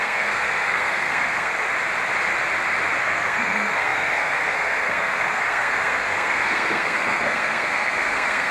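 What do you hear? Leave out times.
Steady, even hiss with no distinct events: the noise floor of old camcorder videotape audio.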